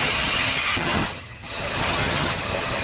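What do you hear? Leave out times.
Fiber laser cutting machine cutting aluminium sheet: a loud, steady hiss of assist gas jetting from the cutting nozzle.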